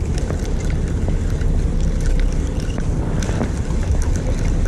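Steady low rumble of a charter fishing boat's engine running at sea, mixed with wind on the microphone, with scattered light clicks and taps.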